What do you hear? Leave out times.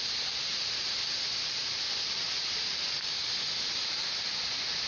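Waterfall plunging onto rock and into a pool: a steady, even rush of water.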